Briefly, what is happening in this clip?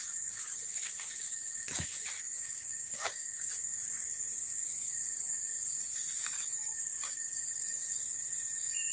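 Forest insects keep up a steady high-pitched buzzing chorus over a fainter, lower steady whine.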